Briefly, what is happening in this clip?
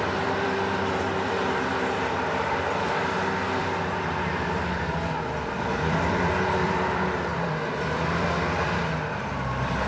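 Clark Michigan 475B wheel loader's diesel engine working under load, its revs swinging up and down repeatedly with a high whine that falls and rises along with them.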